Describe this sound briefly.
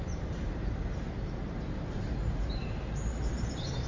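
Outdoor ambience: a steady low rumble with small birds chirping and trilling throughout.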